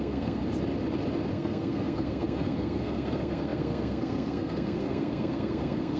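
Steady, loud cabin noise of an Airbus A320 in flight, heard from a window seat over the wing: the twin turbofan engines and rushing airflow make an even, unbroken drone.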